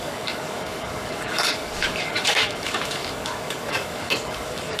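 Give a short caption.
Scissors snipping and hands handling a cardboard eyeshadow-palette box: a string of scattered sharp clicks and light rustles.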